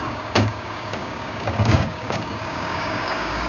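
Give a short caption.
Automated side-loading garbage truck running while its hydraulic arm handles a green compost cart.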